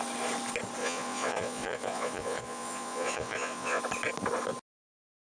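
Camera handling noise: irregular knocks, clicks and rubbing as the camera is gripped and moved, over a steady faint hum. The sound cuts off abruptly about four and a half seconds in, as the recording stops.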